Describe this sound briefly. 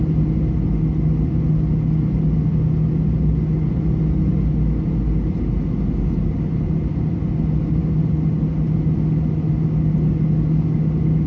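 Cabin noise of an Airbus A321 taxiing, heard from a window seat beside the wing: the jet engines at taxi idle give a steady low rumble with a constant hum.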